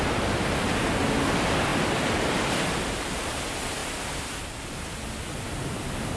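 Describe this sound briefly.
Ocean surf.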